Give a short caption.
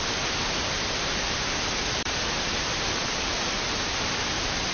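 Steady, loud static hiss like an untuned analog TV, the noise of a lost analog video signal.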